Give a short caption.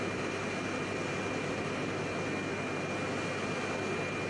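Parked military cargo aircraft with its turbine machinery running: a steady high whine over a constant low hum and rush.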